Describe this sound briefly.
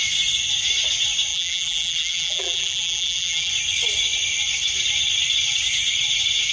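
Night chorus of insects trilling steadily in a high, fast-pulsing drone.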